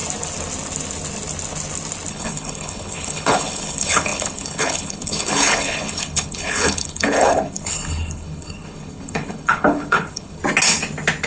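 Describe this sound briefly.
Eggplant masala curry sizzling and bubbling in a nonstick kadai: a steady hiss.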